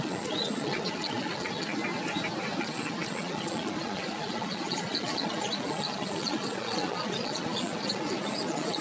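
Marsh ambience: small birds chirping over and over in short high notes, a little busier near the end, above a steady low background hiss.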